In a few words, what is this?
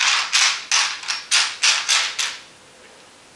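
LEGO pieces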